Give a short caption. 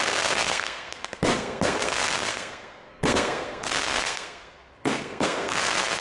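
Pyroland 'Geiler Macker' firework battery firing.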